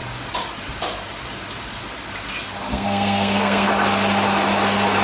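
A few light clinks at the kitchen sink, then from about three seconds in a steady rush of tap water running into the sink, with a low steady hum under it.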